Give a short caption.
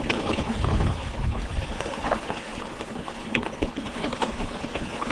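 Hardtail mountain bike riding a loose, rocky dirt trail: a continuous crunch of tyres on gravel and rock, with many small clicks and rattles from the bike.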